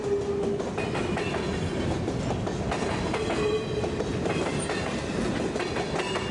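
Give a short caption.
Freight cars rolling past close by, their steel wheels clicking rapidly and steadily over the rail, with a faint squeal that comes and goes.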